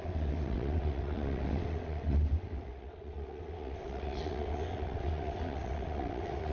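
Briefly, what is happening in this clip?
Inside a moving BART 'Fleet of the Future' rapid-transit car.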